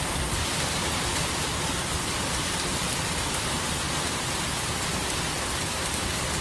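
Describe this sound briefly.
Steady rain falling on a gravel path and foliage, an even hiss.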